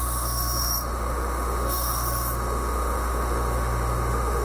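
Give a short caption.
Bench grinder motor running steadily with a hum.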